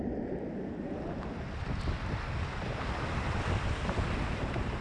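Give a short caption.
Whitewater rapids rushing and splashing around a packraft as it runs the rapid.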